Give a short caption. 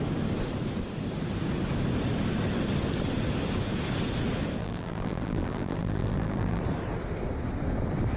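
Class V whitewater rapids rushing and churning loudly around a kayak, with water splashing and buffeting the microphone.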